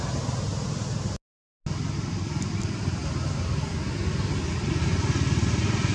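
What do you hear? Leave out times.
Steady low rumble of an engine running.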